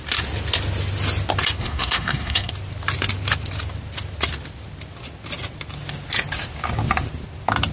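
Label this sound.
plastic packaging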